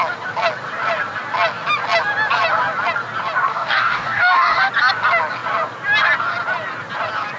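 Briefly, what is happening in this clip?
A flock of taiga bean geese calling, many honking calls overlapping.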